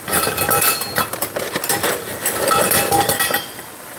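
Metal kitchen utensils clinking and rattling against each other off the pan, in two spells of clatter with short ringing notes, going quieter near the end.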